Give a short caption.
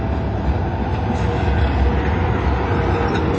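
Tram running along street rails, with a few sharp knocks from the wheels on the track.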